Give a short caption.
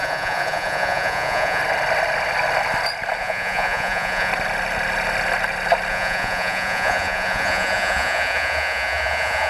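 Honda TX130 mini tractor's diesel engine running steadily as the tractor drives around.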